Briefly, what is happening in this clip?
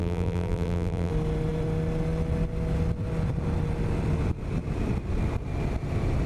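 Suzuki GSX-R sportbike's inline-four engine running at steady cruising revs, heard with the rush of riding at road speed.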